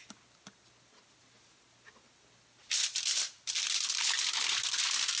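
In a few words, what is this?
aluminium foil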